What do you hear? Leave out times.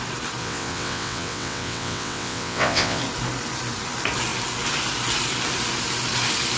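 Mutton and onion-tomato masala sizzling and frying in a nonstick pan while a wooden spatula stirs it, the bhuna stage of cooking.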